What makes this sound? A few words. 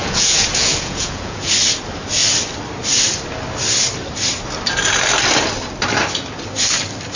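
broom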